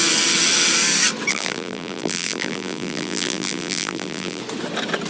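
A loud hiss lasting about a second and a half at the start, a shorter burst of the same about two seconds in, and scattered scrapes and clicks, over the steady low hum of a running motorized shed mover.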